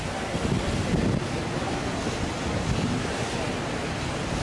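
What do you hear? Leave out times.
Wind buffeting the camcorder microphone.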